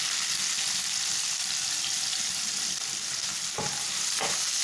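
Chopped onion sizzling steadily in hot oil with cumin seeds in a frying pan. From just before four seconds in, a slotted spatula stirs it, with a few short knocks against the pan.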